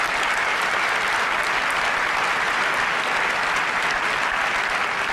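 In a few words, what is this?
applause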